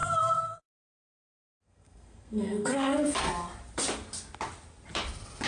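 A boy's voice holds a steady high 'ooh' note that cuts off abruptly just under half a second in, followed by dead silence. Then a wordless, whiny voice sounds, followed by several sharp taps and knocks in the lift car.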